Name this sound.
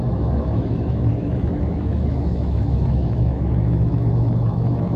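engine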